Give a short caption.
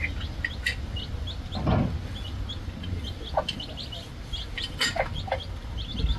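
Chickens clucking faintly, with scattered sharp clicks and taps that are the loudest sounds.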